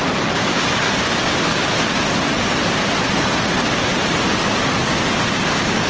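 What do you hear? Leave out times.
Large post-typhoon surf breaking on the beach, a steady, unbroken wash of noise from the waves and whitewater.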